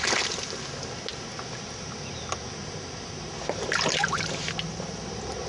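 Water sloshing and splashing, with a short splash about half a second in and a longer, louder one about three and a half to four and a half seconds in, and a few sharp clicks between them.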